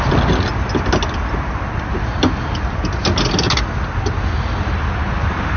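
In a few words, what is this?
strap hardware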